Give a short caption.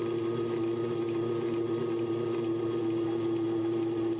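Heavy-duty tabletop stone grinder running with a steady hum, its electric motor turning the drum as the grinding stones roll over the stone base, crushing raw sunflower seeds into seed butter.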